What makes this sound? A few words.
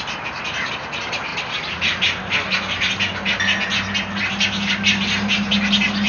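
egret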